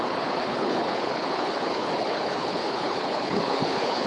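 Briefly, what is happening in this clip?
Steady, even hiss of background noise with no distinct events, a little brighter in the upper range.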